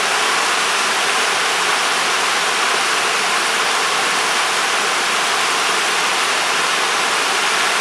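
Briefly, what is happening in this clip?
Shallow river rushing over a rocky riffle: a steady, even hiss of running water.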